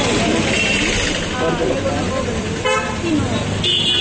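Busy street with background voices and traffic noise, and a short vehicle horn toot about three seconds in.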